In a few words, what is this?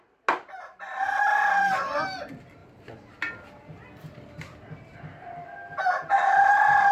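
hammer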